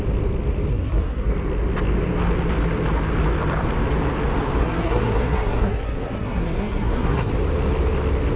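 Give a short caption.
Road traffic passing along a city street, heard from a moving bicycle: car engines humming and tyres on the road.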